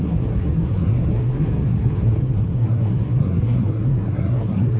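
Steady interior noise of a Ford Mustang GT's 5.0-litre V8 cruising at high motorway speed, the engine's low drone blended with tyre and wind noise, heard from inside the cabin.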